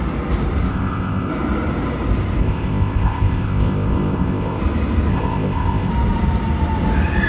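Seoul Subway Line 1 electric train running on the track: a steady low rumble with a faint whine slowly falling in pitch. Near the end, high-pitched wheel squeal sets in.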